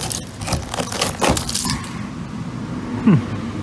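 Rust-rotted steel quarter panel of a VG Valiant crackling and tearing as a hand breaks corroded metal and rust scale away, with scattered snaps of flaking rust. A short falling sound comes just past three seconds, and a sharp crack comes at the very end.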